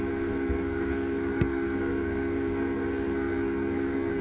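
Steady electrical mains hum made of several even tones, with one faint click about one and a half seconds in.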